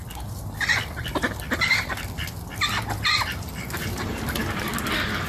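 Domestic ducks giving a few short, soft quacks and chattering calls, most of them in the first half, over a steady low rumble.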